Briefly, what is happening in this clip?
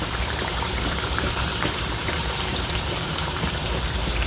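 Onion-tomato masala simmering in a pot on a low gas flame, bubbling and crackling faintly with fine spattering over a steady low rumble.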